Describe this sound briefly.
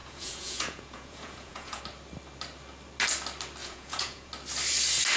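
A camera tripod being handled: scattered small clicks and taps from its plastic pan head and leg locks.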